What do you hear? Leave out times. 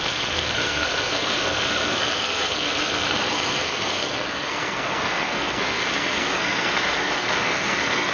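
Höfler Rapid 1500 CNC gear grinder running: the grinding wheel works the teeth of a large gear under a flood of coolant, giving a steady, loud rushing noise.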